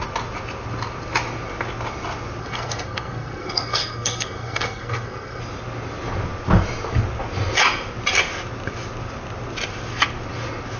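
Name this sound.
trowel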